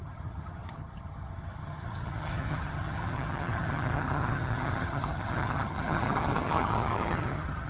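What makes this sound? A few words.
diesel locomotive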